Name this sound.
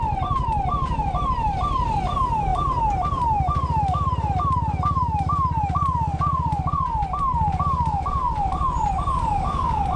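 ambulance siren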